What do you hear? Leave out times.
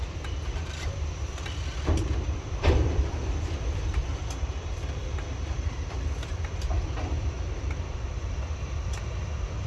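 TasRail TR class diesel-electric locomotives running with a steady low rumble, with scattered metallic knocks and clanks from the train.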